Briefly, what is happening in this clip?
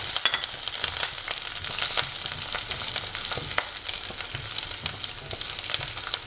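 Sliced green chillies, ginger and garlic sizzling in hot oil in a non-stick wok, stirred with a silicone spatula that taps and scrapes against the pan.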